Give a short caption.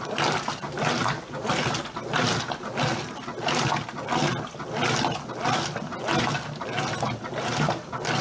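Brastemp BWK15 top-load washing machine agitating.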